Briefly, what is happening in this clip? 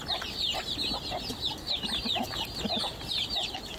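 Chickens and their chicks feeding as a flock: a continuous chorus of many high, overlapping chick peeps, with scattered clucks from the hens.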